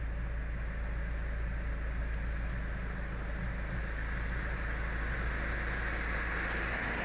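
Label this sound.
vehicle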